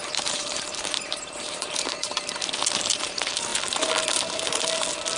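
Rustling, scratching and crinkling of helmet liner fabric and padding being pulled at by hand, with irregular small clicks, as the old intercom speakers are worked out of the helmet.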